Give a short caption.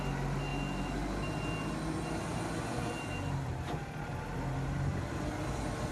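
Kaystar Pioneer45 4.5-ton four-wheel-drive all-terrain forklift running steadily while driving over rough ground, its pitch wavering up and down.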